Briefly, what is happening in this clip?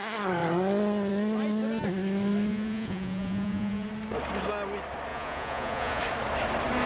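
World Rally Cars with 1.6-litre turbocharged four-cylinder engines, a Citroën C3 WRC and a Toyota Yaris WRC among them, passing flat out one after another. The engine pitch climbs and drops sharply through each gear change, and the tyres skid on the tarmac. The sound breaks off abruptly between passes a few times.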